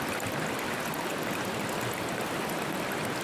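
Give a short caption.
Waterfall: a steady, unbroken rush of falling water with fine splashing.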